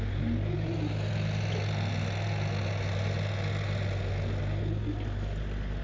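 Diesel engine of a CAT crawler excavator running steadily under working load as it digs and swings, a constant low drone.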